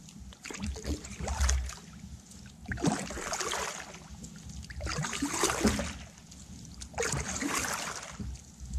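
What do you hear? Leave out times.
Kayak paddle strokes in calm, shallow water.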